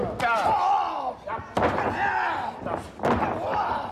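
Three sharp impacts of wrestlers' bodies and feet hitting in a wrestling ring, spread over a few seconds, with a voice talking over them.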